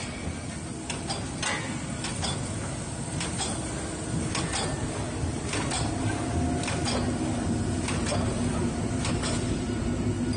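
Side-sealer film packaging machine running: a steady mechanical hum with irregularly spaced clicks and knocks.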